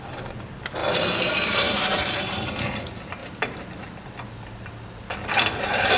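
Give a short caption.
Ladder roller bracket's bolt and washer being fed into and slid along the T-track of a Yakima HD crossbar: a few light clicks.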